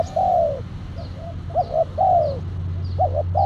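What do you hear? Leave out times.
Spotted doves cooing: low coo notes, each falling in pitch, repeated in phrases of two or three.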